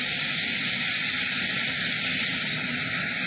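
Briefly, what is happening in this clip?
Anti-aircraft missile's rocket motor heard from the ground as a steady rushing noise, slowly fading as the missile flies away.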